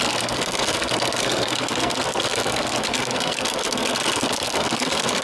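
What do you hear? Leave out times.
Raindrops pattering on the windshield of a moving BMW 320d, heard inside the cabin over the steady hiss of tyres on wet road and the car's running noise.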